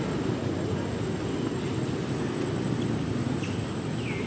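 Outdoor ambience: a steady low background rumble with a thin, high insect-like tone held throughout, and a couple of short falling chirps near the end.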